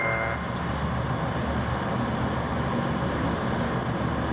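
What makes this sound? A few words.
diesel railcar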